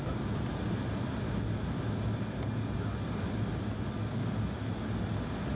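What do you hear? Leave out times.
Steady cabin noise inside an Embraer 170 airliner on final approach: a deep rumble of airflow and its two GE CF34 turbofans, with a few faint steady engine tones above it.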